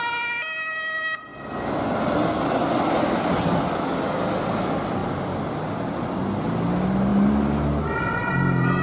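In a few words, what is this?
ambulance siren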